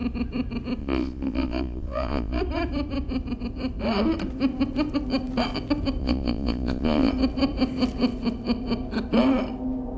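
A person laughing in quick, repeated bursts, over a steady low droning tone from the film's score.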